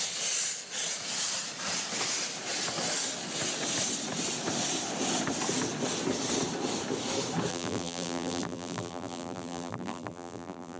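Miniature steam locomotive River Esk pulling away, its exhaust beating in quick, even chuffs over a loud hiss of steam from open cylinder drain cocks, which fades as the engine passes. Its carriages then rumble by with a few sharp wheel clicks on the rail joints, dying away.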